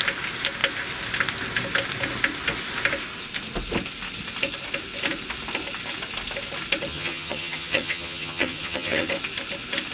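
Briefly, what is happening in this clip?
Heavy thunderstorm rain pattering densely, a continuous rapid ticking of many drops.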